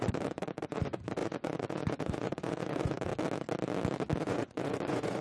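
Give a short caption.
Fireworks display: aerial shells and low-level comets fired in quick succession. Their bursts and crackling stars run together into a dense, continuous crackle, with many sharp bangs throughout.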